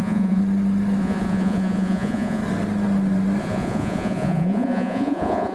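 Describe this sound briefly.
Lamborghini Aventador LP700-4's V12 engine running at low revs as the car rolls off.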